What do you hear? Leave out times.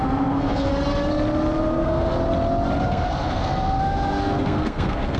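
Straight-piped Lamborghini Aventador Ultimae's naturally aspirated V12 running hard on a Valvetronic exhaust, its pitch climbing through the revs and dropping back at each shift, with stretches where it falls off. Heavy wind and road noise lie under it from the car-mounted camera.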